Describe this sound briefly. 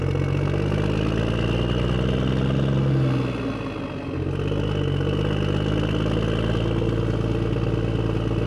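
Motor vehicle engine driving away.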